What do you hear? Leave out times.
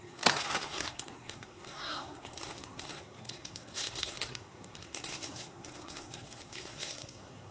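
Clear plastic protective film crinkling as it is peeled off a new pair of sunglasses.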